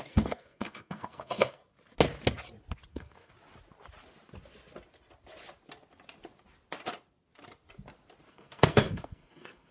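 VHS tapes and their plastic cases being handled: irregular clacks and knocks with rustling between them, the loudest cluster of clatter near the end.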